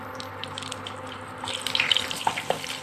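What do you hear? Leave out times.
Spatula knocking and scraping in a nonstick pan as fried yam pieces are lifted out onto a steel plate.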